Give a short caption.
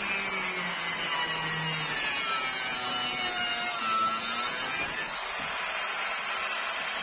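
Handheld corded power saw cutting lengthwise along a wooden plank, a steady loud whine and rasp whose pitch dips and recovers as the blade bites into the wood.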